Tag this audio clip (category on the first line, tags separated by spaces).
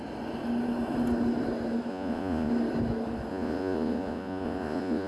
Sound effects > Vehicles
tram Tampere moderate-speed embedded-track passing-by